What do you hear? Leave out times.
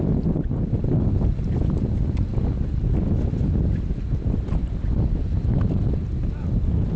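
Wind buffeting the microphone: a loud, gusting low rumble throughout.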